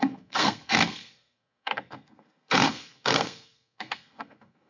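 Cordless impact driver running in a series of short trigger bursts, its hammering rattle starting and stopping as it snugs down 10 mm bolts.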